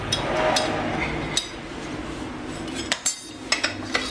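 Small metal clicks and clinks from a nut being threaded back onto a chainsaw's flywheel (magneto) shaft and tightened by hand, with handling noise around it. The clicks are scattered and come close together near the end.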